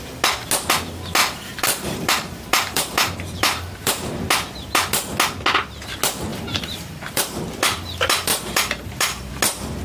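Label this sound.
sledgehammer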